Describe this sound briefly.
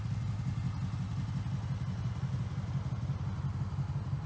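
Honda VFR800F (RC79)'s V4 engine idling steadily.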